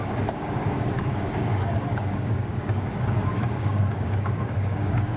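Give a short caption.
Casey Jr. Circus Train ride train running along its track: a steady low hum and rumble, with a few light clicks.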